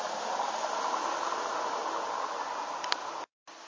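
Steady rushing outdoor background noise, with one sharp click about three seconds in; the sound cuts out abruptly shortly before the end.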